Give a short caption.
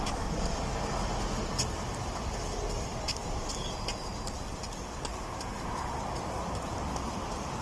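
A man breathing hard, an hour into non-stop burpees with press-ups. Scattered thuds and scuffs come from his body dropping to the ground and jumping up.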